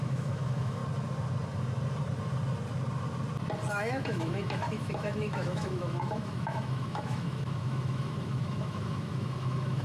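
A spoon scraping and knocking against an aluminium pot as boiled rice is tipped and scraped out onto curry in another pot, with a cluster of clicks and clatter about three and a half to six and a half seconds in and a few sharp knocks near the end. A steady low mechanical hum runs underneath.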